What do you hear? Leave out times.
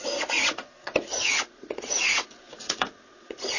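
Cordless drill driving 2-inch T20 Torx screws into a plywood wall.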